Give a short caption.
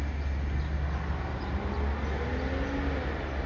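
Steady low engine rumble.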